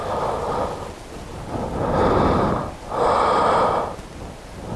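A person breathing close to the microphone: three long breaths, each about a second, the last the loudest.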